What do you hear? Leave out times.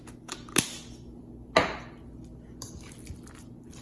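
A metal spoon clinking and scraping against a stainless steel mixing bowl as a thick chicken, avocado and mayonnaise filling is stirred.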